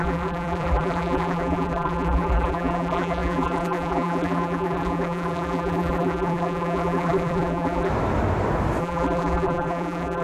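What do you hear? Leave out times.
Steady street traffic noise with birds chirping.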